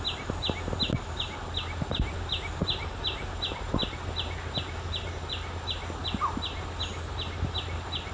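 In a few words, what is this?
animal chirping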